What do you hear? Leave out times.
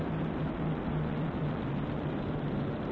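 Motorcycle on the move as picked up by its own mounted camera's microphone: a loud, steady rush of wind and road noise with a low engine hum that drops in and out.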